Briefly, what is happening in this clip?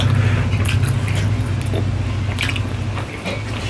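Two people eating rice and fish curry with their hands: wet chewing and lip-smacking, fingers squishing rice against steel plates, with many short clicks.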